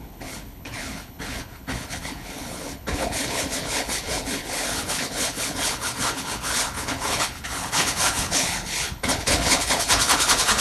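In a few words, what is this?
paintbrush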